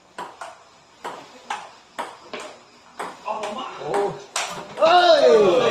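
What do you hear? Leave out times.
Table tennis rally.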